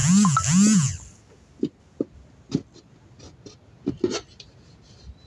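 A hand slide tool rubbing over the thin aluminium of a phonograph horn to smooth out a small dent. There is one loud scraping stroke of about a second, then a few light scattered clicks and taps of the tool against the metal.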